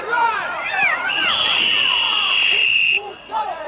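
Shouting from the sideline, then a referee's whistle blown in one steady high blast of about two seconds, starting about a second in and cutting off sharply.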